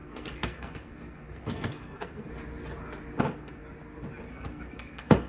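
Scattered soft knocks and rustles from a kitten playing against a fabric pop-up playpen, with four or so separate bumps and a louder thump near the end.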